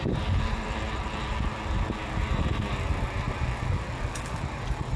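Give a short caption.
Wind rumbling on the microphone and road noise from a bicycle being ridden, with scattered light clicks and rattles.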